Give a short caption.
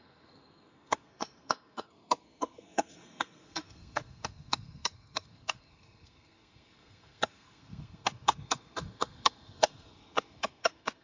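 Hatchet chopping a wooden pole.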